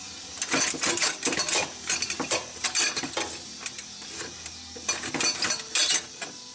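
Irregular metallic clanks and knocks as a metal pipe is wiggled and worked against the surrounding engine parts, trying to free it past the exhaust pipe.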